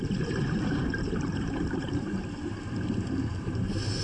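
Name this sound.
scuba regulator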